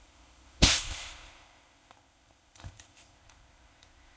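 A single gunshot fired at a squirrel up in a tree, a sharp loud crack that dies away over nearly a second. About two seconds later come a few light clicks and knocks.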